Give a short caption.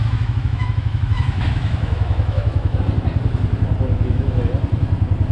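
Royal Enfield Meteor 350's single-cylinder engine running steadily as the motorcycle is ridden, with an even, rapid exhaust pulse.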